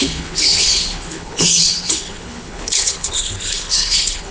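Steel spoon scraping and stirring in a steel kadai, pushing cooked drumstick leaves and a coarse peanut-coconut mix around the pan: faint, scattered short scrapes in a few bursts.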